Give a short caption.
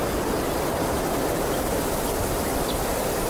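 Wind blowing steadily over an open field of green barley, gusting against the microphone. Small birds give short high chirps and quick trills of a few notes now and then.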